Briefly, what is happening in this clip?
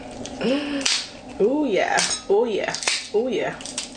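Close-miked eating of crab legs and shellfish: sharp clicks, cracks and wet squishes of shells and utensils.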